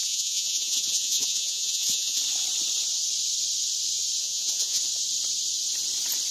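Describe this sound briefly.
A dense, steady high-pitched chorus of summer insects buzzing.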